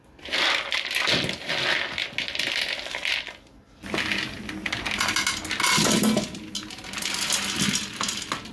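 Maize kernels being rubbed off the cob by hand, clattering and rattling in a hard scatter of clicks into a plastic bowl, pausing briefly about three and a half seconds in. Near the end a bowlful of kernels is tipped into a cooker pot.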